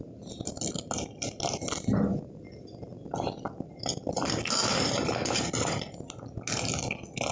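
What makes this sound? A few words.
ladle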